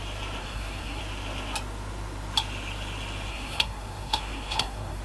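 Telescope's motorised focuser being driven in short spells to fine-focus, a thin high whine, with about five sharp clicks along the way.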